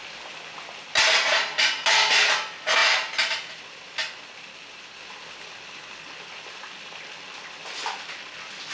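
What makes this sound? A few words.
saucepan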